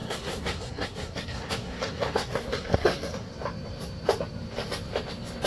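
A puppy's claws clicking on a wooden floor as it walks about: many light, irregular ticks, with one sharper click about halfway.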